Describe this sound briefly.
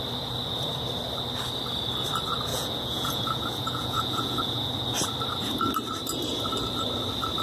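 Night chorus of insects and frogs: a steady high-pitched insect drone.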